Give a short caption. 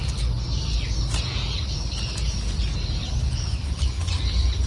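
Outdoor ambience: a steady low rumble with faint high chirping above it, broken by three brief dropouts to silence.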